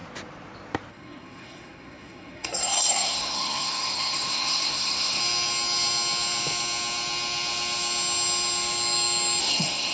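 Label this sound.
hydraulic pump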